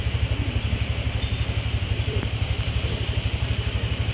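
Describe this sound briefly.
Street traffic.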